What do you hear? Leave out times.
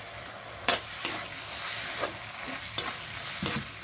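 Sliced capsicum, green chillies and garlic sizzling in hot oil in a metal kadhai as tomato sauce goes in. A perforated metal skimmer stirs them, scraping and knocking sharply against the pan about half a dozen times.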